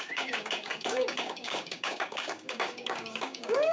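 Scattered handclaps from a small audience, many quick irregular claps, with people's voices talking over them.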